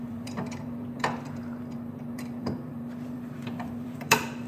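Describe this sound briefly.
Scattered light metal clicks and taps as a kickstand return spring is stretched and hooked onto a new adjustable kickstand.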